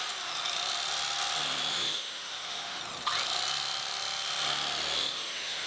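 Electric carving knife running steadily, its reciprocating blades buzzing as they saw a slice off a smoked brisket, with a brief dip in the motor about halfway through.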